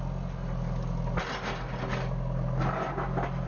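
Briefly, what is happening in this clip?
JCB 3DX backhoe loader's diesel engine running and revving as the machine drives.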